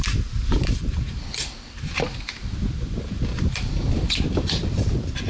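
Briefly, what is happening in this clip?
Irregular sharp clicks and taps of a small hand tool and metal parts being handled against a license plate frame on a workbench, over a low rumble.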